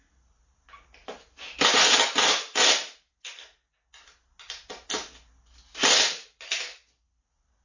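Cordless power driver driving screws through a metal anchor plate into a plywood platform, in a series of short bursts. The longest burst comes about two seconds in and another about six seconds in.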